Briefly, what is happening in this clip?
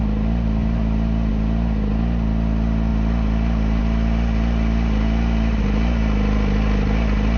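Yamaha R6 inline-four engine with an Akrapovič exhaust running at low revs as the motorcycle rolls slowly.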